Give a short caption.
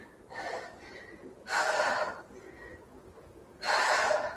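A woman breathing hard under exertion during dumbbell squat-to-press reps.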